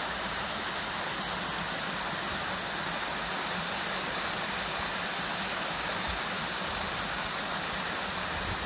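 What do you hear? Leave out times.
Steady rushing of a rocky mountain stream, an even hiss throughout.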